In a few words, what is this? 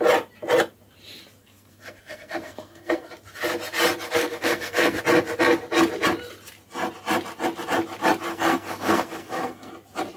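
paint scraper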